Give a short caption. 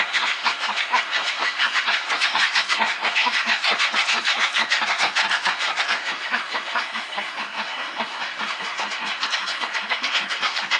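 Steam locomotive exhaust beating hard as the train works along the line: a rapid, even run of chuffs.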